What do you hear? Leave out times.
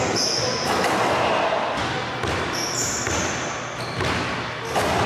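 Basketballs bouncing on a hardwood gym floor, echoing in a large indoor gym, with short high squeaks scattered through.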